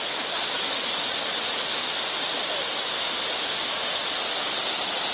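Steady rushing of a rocky mountain stream, an even hiss with no breaks.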